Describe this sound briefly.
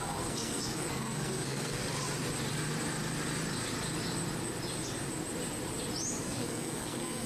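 A honey bee swarm cluster buzzing: a dense, steady hum of many bees. Over it runs a constant high-pitched insect whine, with a few short chirps.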